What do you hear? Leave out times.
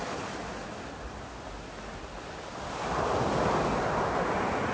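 Sea waves breaking and washing up over a pebble beach, in two surges.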